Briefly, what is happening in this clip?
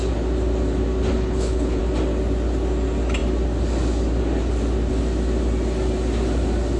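Steady machinery drone with a constant low hum and a steady tone over it, broken by scattered light clicks and taps of hands and tools working on the machine.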